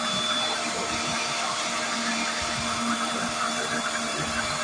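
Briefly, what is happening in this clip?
Pressure washer running steadily: the jet of water hisses against a D4BB diesel cylinder head while the pump motor gives a constant hum underneath.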